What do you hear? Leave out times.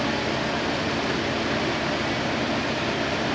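Steady, unchanging machinery noise in a workshop: an even hiss over a low rumble, with no distinct knocks or tool sounds standing out.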